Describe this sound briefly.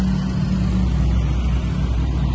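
Steady low rumble of a motor vehicle's engine running on the street.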